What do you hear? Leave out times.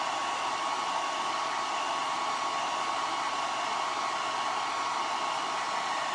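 Handheld hair dryer switching on and blowing steadily, a constant whine riding over the rush of air.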